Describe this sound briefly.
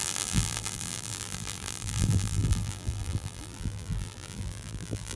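Handheld spark-fountain firework burning, a continuous hiss of spraying sparks with crackling.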